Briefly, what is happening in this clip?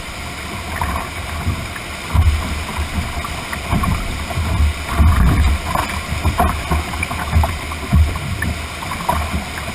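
Whitewater rapids rushing steadily past a canoe held against a rock bank, with water slapping the hull and irregular knocks and low thumps as the boat is buffeted. One sharp crack stands out late on.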